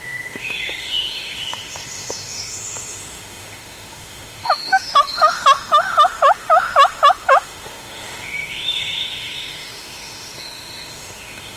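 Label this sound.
turkey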